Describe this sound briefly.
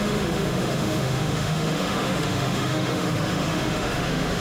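Airbus H145 twin-turbine helicopter lifting off and climbing directly overhead: loud, steady rotor and turbine noise.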